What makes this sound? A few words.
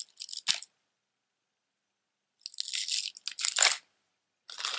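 plastic beads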